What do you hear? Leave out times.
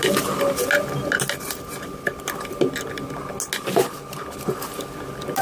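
Hand-tool and wire-handling noises: sharp clicks and snaps from side cutters working on a power cable, scattered among soft rustles and scrapes of wires.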